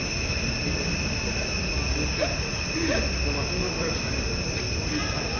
Cl., Medellín, Belén, Medellín, Antioquia, Colombia - Parque Los Alpes
Toma de audio / Paisaje sonoro del parque Los Alpes grabada con la grabadora Zoom H6 y el micrófono XY a 120° de apertura en horas de la noche. Se pueden escuchar algunas personas hablando, los sonidos de la naturaleza de manera tenue, la música de un parlante que se encontraba a unos metros del punto de grabación y el silbido de una persona llamando a su perro en algunas ocasiones.
Sonido tónico: Naturaleza y personas hablando
Señal sonora: Silbido
5 September 2022